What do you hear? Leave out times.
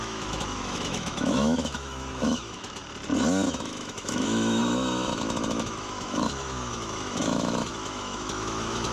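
125cc two-stroke motocross bike engine revving hard and falling back over and over, with quick throttle chops and rapid blips where the pitch swings up and down.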